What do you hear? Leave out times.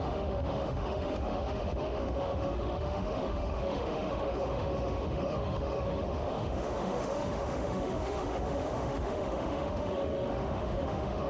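Paris Métro MP89CA rubber-tyred train running steadily at speed through a tunnel, heard from inside the car. Under a rumble of tyres and running gear, a steady mid-pitched motor whine holds one pitch; the recordist thinks this motor sound is odd for this train.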